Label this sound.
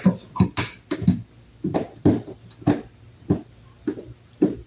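pliers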